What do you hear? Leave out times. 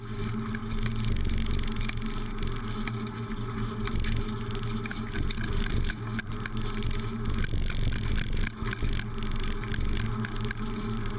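Wind buffeting the microphone of a handlebar-mounted camera, with tyre and frame noise from a beach cruiser bicycle riding along a city street.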